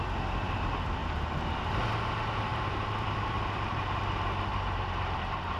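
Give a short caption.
Formula Vee race car's air-cooled Volkswagen flat-four engine running hard at racing revs, heard onboard over wind and tyre noise.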